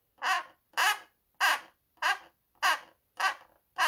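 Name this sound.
pen on balloon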